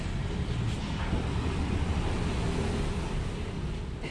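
Steel folding gate rolling along its curved steel floor track, the wheels rumbling steadily as the panels are pushed shut, with a knock about a second in and another near the end.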